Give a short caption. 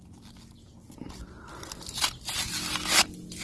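Crunchy objects being crushed under a car tyre: an irregular run of crackling and crunching, with several sharp, loud snaps.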